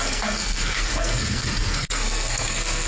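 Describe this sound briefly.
Chicken-and-potato kabab patties shallow-frying in hot oil in a frying pan.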